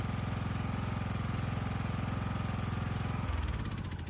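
Craftsman lawn tractor engine running steadily, then shut off about three and a half seconds in, its firing slowing and fading as it runs down to a stop.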